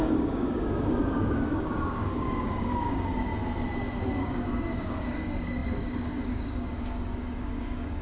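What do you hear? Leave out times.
Victoria line Underground train (2009 Stock) slowing into a station, heard from inside the carriage.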